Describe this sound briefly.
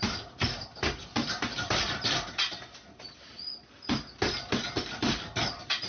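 Boxing gloves hitting an upright punching bag on its stand, in fast flurries of punches broken by short pauses.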